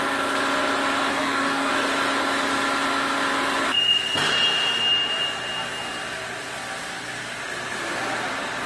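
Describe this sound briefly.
Hydraulic power unit of a scissor car lift, an electric motor driving a pump, running with a loud, steady hum of several fixed tones.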